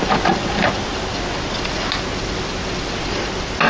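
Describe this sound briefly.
Small miniature props being handled and set down on a dollhouse shelf: scattered light clicks and clatters.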